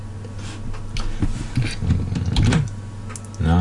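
Sparse clicking at a computer: a handful of short, light clicks spread over a few seconds, over a faint steady low hum.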